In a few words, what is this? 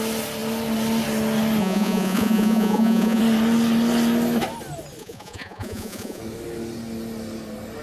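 pulling engine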